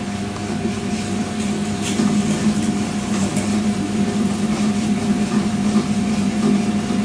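Potter's wheel motor running with a steady hum while a tall clay cylinder is thrown on it, with a few faint clicks.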